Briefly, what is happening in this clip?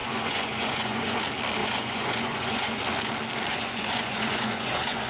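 South Bend 9A lathe running under power, its quick-change gearbox set to tumbler hole A, column 2 (4.5 threads per inch), giving a regular, repeating thump over the steady hum of the gearing. The thump comes only in this one gearbox setting, from a fault inside the gearbox that the owner has not pinpointed and suspects is whatever used to make it lock up.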